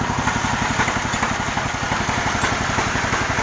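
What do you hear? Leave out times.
A portable band sawmill's engine running steadily.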